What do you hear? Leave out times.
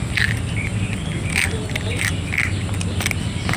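Puppy chewing mutton.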